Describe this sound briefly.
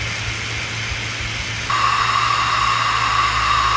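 3D printer part-cooling fans running in turn, single and dual 40 mm and 50 mm fans at full or half power: a steady whirring rush of air with a whine.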